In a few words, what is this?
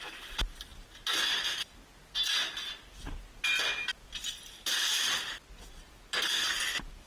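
scrap metal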